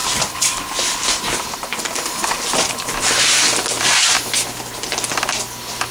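Soft rustling and light scratching clicks, with a louder, longer rustle about three to four seconds in.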